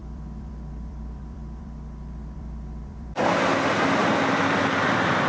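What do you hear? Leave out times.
A low, steady electrical hum with a faint high tone, of the kind that goes with a video test pattern.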